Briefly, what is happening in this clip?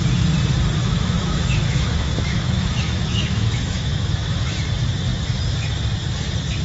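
Forest ambience: a steady low rumble under a continuous thin high-pitched hum typical of insects.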